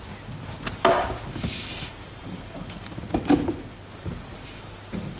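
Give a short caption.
Handling noises: scattered light knocks, rubs and clicks as a portable record player and its case are handled on a wooden table.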